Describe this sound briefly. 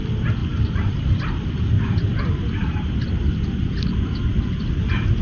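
Evening field ambience: a steady high-pitched insect drone with a low rumble underneath, and scattered short animal calls throughout.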